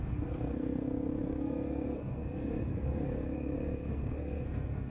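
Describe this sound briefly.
Honda CRF250L's single-cylinder four-stroke engine running under way on a dirt track, heard from the bike itself.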